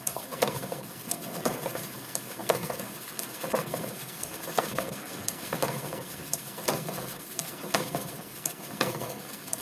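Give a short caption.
Small low-temperature-differential Stirling engine with a magnetic displacer drive running, its mechanism giving faint, regular ticks.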